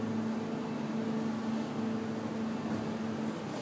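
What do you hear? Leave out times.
Preform counting machine and its elevator conveyor running.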